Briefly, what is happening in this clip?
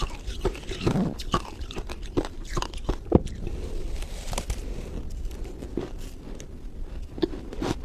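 Close-miked chewing of a mouthful of crumbly frozen ice, a dense, unbroken run of small crunches and crackles.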